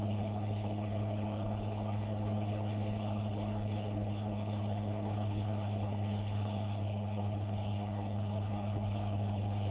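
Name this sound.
motorcycle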